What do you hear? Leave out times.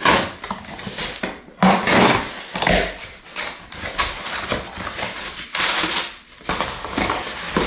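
Cardboard shipping box being opened and unpacked by hand.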